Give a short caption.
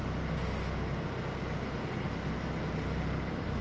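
Fendt tractor's diesel engine running steadily as it reverses with a manure spreader in tow.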